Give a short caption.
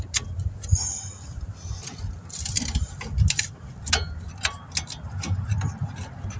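Metal hand tools clicking and clinking against a car's front disc-brake caliper and pad hardware during a brake pad change.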